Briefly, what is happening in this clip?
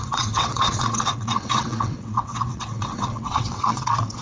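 Wooden skewer stirring and scraping thick, gritty glitter paint in a small jar: a faint, continuous run of quick, irregular scratchy clicks.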